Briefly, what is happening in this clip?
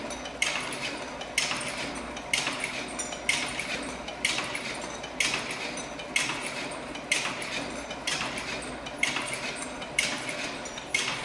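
Benhil 8340 butter filling and wrapping machine running.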